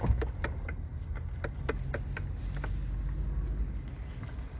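Low, steady rumble of a moving car heard from inside the cabin, with a run of sharp knocks and clicks during the first few seconds.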